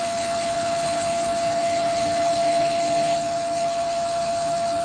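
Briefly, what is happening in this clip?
Induction tube heat-treatment machine running: a steady mechanical hum and hiss with several steady whining tones.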